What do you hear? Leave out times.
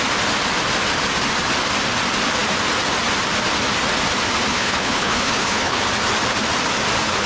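Small forest waterfall cascading over rocks into a creek.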